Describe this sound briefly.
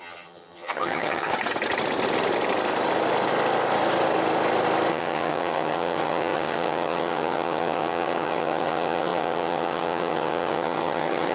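John Deere JS60 walk-behind mower's single-cylinder OHV engine being pull-started by its recoil starter.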